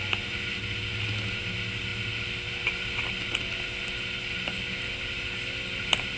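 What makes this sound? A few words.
screwdriver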